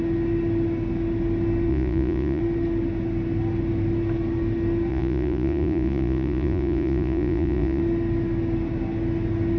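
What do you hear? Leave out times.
Tractor engine running steadily as it pulls a field sprayer, heard from inside the cab: a constant drone with one strong steady hum.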